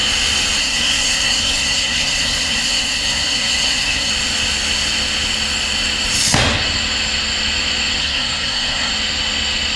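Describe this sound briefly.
Lift-TIG welding arc from a Sherman DigiMIG 200 Dual Puls inverter welder.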